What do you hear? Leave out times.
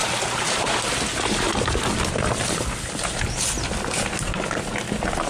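Mountain bike ridden over a muddy, wet dirt trail: tyres rolling and splashing through mud and puddles, with scattered clicks and knocks from the bike over the rough ground and a steady low hum underneath.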